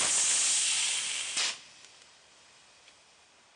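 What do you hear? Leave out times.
A 54 mm experimental solid rocket motor with titanium-chip sparky propellant, in a regressive grain design, is static-fired.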